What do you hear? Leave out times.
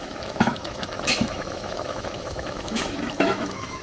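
A pot bubbling at the boil.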